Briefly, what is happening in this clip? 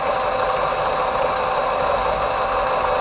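Electric motor and gearbox of a WPL B-1 1/16-scale RC military truck whining at one steady pitch as the truck drives at constant speed, heard up close from a camera mounted on the truck.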